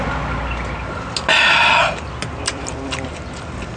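A chicken gives one short, loud call about one and a half seconds in, over a low background hum. A few faint clicks are scattered through the rest.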